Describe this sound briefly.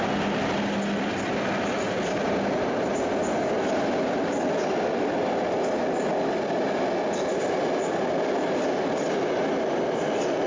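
Passenger train hauled by an EP08 electric locomotive rolling into an underground station platform, its coaches rumbling steadily over the rails.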